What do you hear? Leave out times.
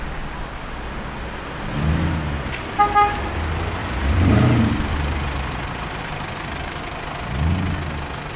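City street traffic: several cars accelerating past, each a low engine surge that rises and fades.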